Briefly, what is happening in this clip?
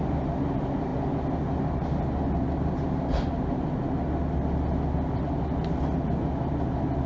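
Cabin sound of a Class 150 Sprinter diesel multiple unit on the move: a steady low drone from its underfloor diesel engine mixed with wheel and rail noise, with a few brief sharp clicks and knocks along the way.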